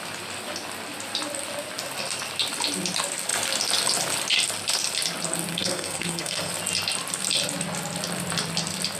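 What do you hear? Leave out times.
Masala-coated brinjal (eggplant) slices frying in hot oil in a pan.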